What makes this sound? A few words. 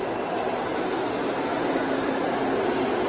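hall ambience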